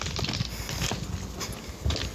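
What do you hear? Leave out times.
Footsteps crunching on railway track ballast gravel, walked at an uneven pace, with sharp crackling crunches at irregular intervals.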